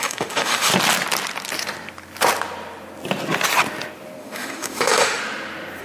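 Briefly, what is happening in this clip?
Small survival-gear items being handled and moved: plastic packets crinkling and rustling, with a few sharp clicks and knocks as items are put down on a table.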